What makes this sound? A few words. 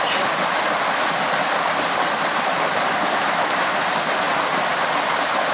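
river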